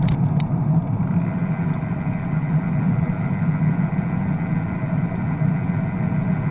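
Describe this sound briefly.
Steady rumble of slow, queued road traffic with a bus engine running close alongside, heard from a bicycle filtering between the lanes.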